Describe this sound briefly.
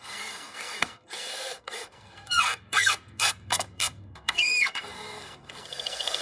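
Cordless drill driving screws through a wooden board into a pine tree trunk. The motor starts and stops in a series of short bursts, speeding up and slowing down.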